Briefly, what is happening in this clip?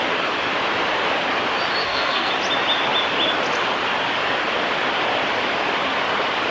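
Male blue-and-white flycatcher singing.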